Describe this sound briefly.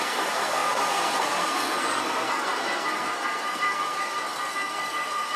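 Warning bells of an automatic half-barrier (AHOB) railway level crossing, ringing steadily at one fixed pitch while the crossing is closed.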